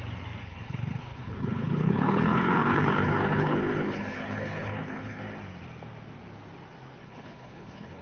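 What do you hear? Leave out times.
Cars driving past on a quiet residential street, their sound swelling and fading several times.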